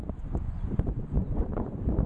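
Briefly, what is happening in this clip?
Dogs at play on grass, giving short harsh play vocalisations.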